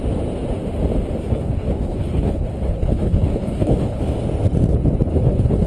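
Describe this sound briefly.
Wind rushing over the camera microphone as a paraglider glides in to land: a steady, low rumbling buffet of airflow noise.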